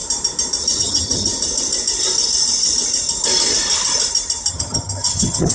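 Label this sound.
crossing bell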